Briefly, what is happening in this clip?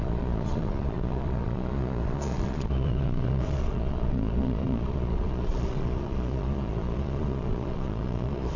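Ride noise inside a moving London bus: a steady low engine and road rumble, with frequent clicks and rattles from the bodywork.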